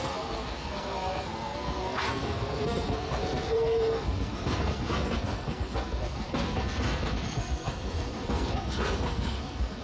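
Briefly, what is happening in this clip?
A Hiroden 3950-series "Green Liner" tram passes slowly close by, its motors and running gear rumbling and its wheels clacking on the rails.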